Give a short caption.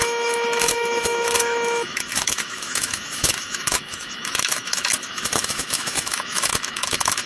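Runs of sharp metallic clicks, sped up, from clecos and cleco pliers being worked on an aluminium RV-10 rudder skeleton.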